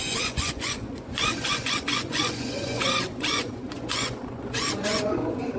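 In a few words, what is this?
metal tool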